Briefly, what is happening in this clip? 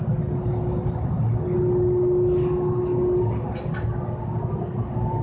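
Toyohashi Railroad Mo780 tram heard from inside while running along the street.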